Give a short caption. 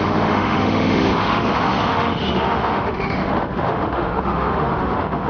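Twin-turbo Ford 5.0 Coyote V8 of a Mustang idling steadily, heard inside the cabin.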